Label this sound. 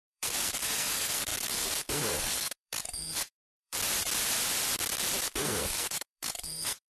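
static noise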